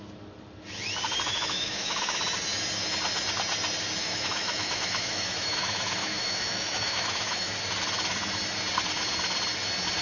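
Electric drill spinning up with a short rising whine about half a second in, then running steadily at speed. It is turning an engine valve against its seat in a Yanmar YM240 cylinder head to lap it with grinding compound, with a fast ticking under the whine.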